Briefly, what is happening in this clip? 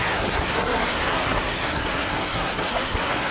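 Wind rushing over the microphone of a camera on a moving sport motorcycle.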